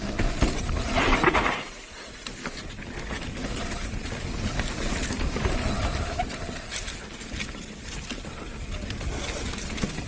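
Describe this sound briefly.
Mountain bike descending a dry, loose, rocky trail: tyres crunching over dirt and rock and the bike clattering over bumps, with dense irregular knocks throughout.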